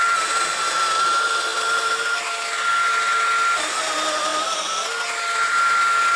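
Festool Domino DF 700 XL joiner running continuously while it plunge-cuts mortises into the end of a board. It is a steady high motor whine that sags slightly in pitch a couple of times under load.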